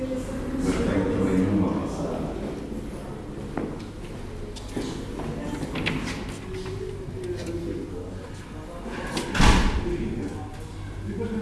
Mafamude, Portugal - Soundwalk, RTP
Soundwalk in RTP, Porto.
Zoom H4n and Zoom H2
Carlo Patrão & Miguel Picciochi
Vila Nova de Gaia, Portugal, 6 December, 13:30